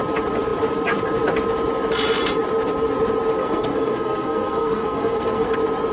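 Steady electrical hum with a thin high whine over it, with a few faint clicks about a second in and a short hiss about two seconds in.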